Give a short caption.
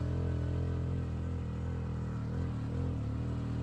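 Motor tricycle's engine running at a steady pitch as it drives along a gravel road.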